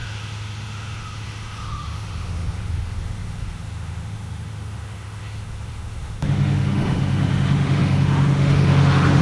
Grobnik, aerodrom, aero show
Aero-show @ Grobnik field.
Pilatus plane in air.